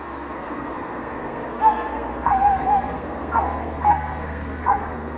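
An owl hooting: a run of short hoots starting about one and a half seconds in, one of them wavering, over a faint low hum.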